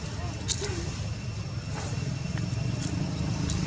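A steady low motor hum runs throughout, with faint wavering voice-like sounds and a sharp click about a second in.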